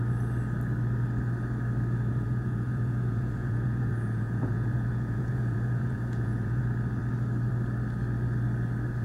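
A steady low hum with a faint hiss behind it, and a few faint clicks of the small metal lock being handled and turned over in the hands.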